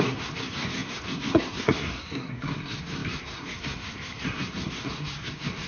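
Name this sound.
hand saw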